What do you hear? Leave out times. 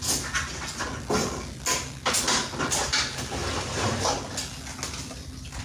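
Irregular light clicks and knocks of kitchen cabinets being rummaged through, with cupboard doors and things on the shelves handled and moved.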